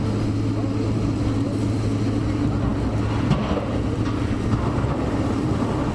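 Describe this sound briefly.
Diesel engine of a tracked demolition excavator running steadily under load.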